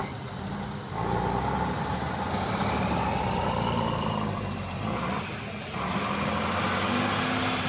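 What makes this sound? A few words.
truck engine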